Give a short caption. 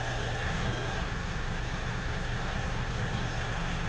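Compact tractor engine running steadily inside a steel shipping container, its front loader being raised by the hydraulics.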